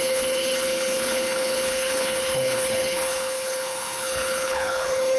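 Shop vacuum running with a steady whine, its hose held at an 80-grit sanding disc on a battery-powered rotary buffing tool that is grinding peeling paint off a fiberglass panel.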